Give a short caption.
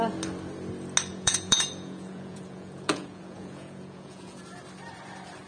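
Metal spatula clinking and scraping against a metal wok while a coconut-milk mixture is stirred.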